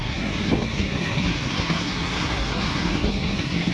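Steady road traffic noise with wind rumbling on the microphone.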